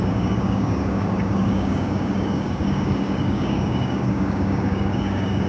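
Steady background rumble with a constant low hum and a faint high tone running through it.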